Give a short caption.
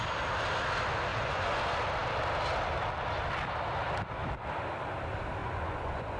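Airbus A330 airliner's twin turbofan engines flying low past on landing approach.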